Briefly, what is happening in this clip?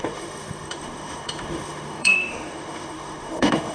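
Metal clinks and knocks from handling the cast-iron hand crank wheel of a Willcox & Gibbs sewing machine.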